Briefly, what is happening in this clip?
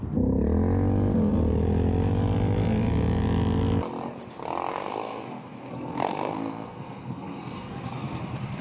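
ATV engines running and revving.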